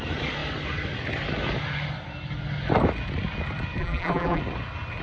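A steady low engine hum with street-traffic rumble, then two dull thumps about a second and a half apart, a little past halfway.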